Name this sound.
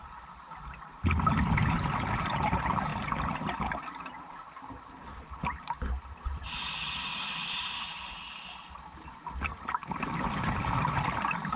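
scuba regulator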